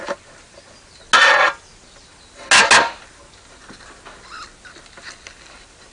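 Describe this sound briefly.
Hands handling cucumbers on a metal countertop close to the microphone: a few loud, short knocks and bumps with a brief scrape, widely spaced with quiet between them.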